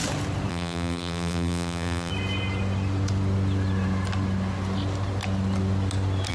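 A few faint, sharp metallic clicks from the Akkar 612 pump-action 12-gauge shotgun's action being handled while a fired shell is stuck in it, over a steady low hum.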